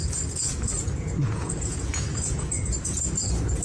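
Many bracelets on a woman's hands and wrists clinking and jingling as she moves, a scatter of light, high clicks.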